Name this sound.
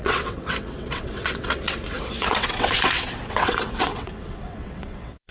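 scissors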